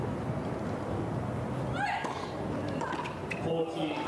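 A tennis serve on a hard court: the server gives a short pitched grunt as she strikes the ball about halfway through, followed by a couple of sharp ball strikes and bounces over a low murmur from the stands.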